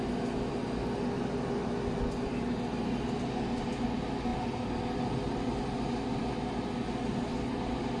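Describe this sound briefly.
Steady mechanical hum that does not change: a constant low drone with a few steady tones over a light even noise, like a running motor.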